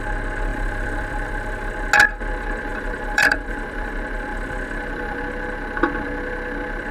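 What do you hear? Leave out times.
Case IH tractor's diesel engine ticking over steadily.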